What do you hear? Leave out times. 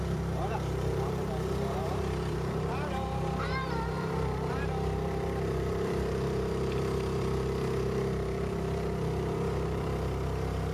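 Small motorboat's engine running steadily under way, holding one even pitch throughout.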